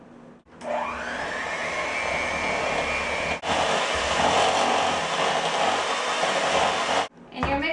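An old handheld electric mixer is switched on about half a second in; its motor whirs up to speed as the beaters whip pumpkin puree into a creamed butter, sugar and egg batter. It runs steadily, with a momentary break about halfway, and stops shortly before the end.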